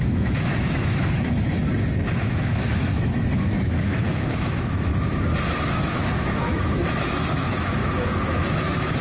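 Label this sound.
freight train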